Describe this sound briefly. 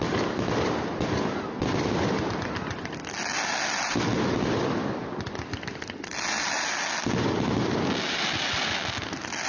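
Fireworks display: a rapid, continuous run of shell launches and bursts, bang after bang.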